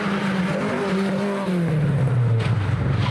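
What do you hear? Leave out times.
Opel Kadett GTE Group 2 rally car's engine running hard, heard from inside the car.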